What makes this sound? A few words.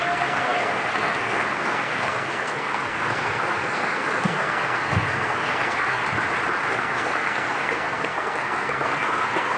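applause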